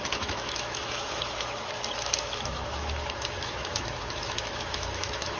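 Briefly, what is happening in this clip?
Shrimp and fettuccine sizzling steadily in a frying pan, a fine crackle.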